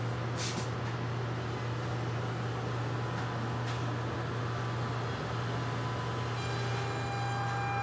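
Homag Venture 16 CNC router trimming the edge of a wooden door to width: steady machining noise over a constant low hum, with a higher steady tone joining about six and a half seconds in.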